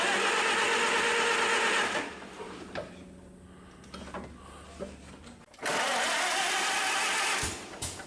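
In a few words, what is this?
tractor engine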